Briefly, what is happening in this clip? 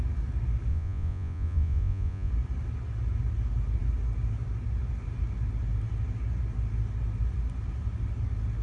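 Steady low rumble of background noise, with a faint steady hum higher up.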